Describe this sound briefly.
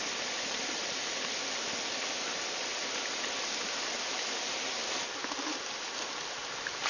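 Jackfruit strips deep-frying in hot oil with curry leaves in a large wok: a steady bubbling sizzle that turns suddenly louder.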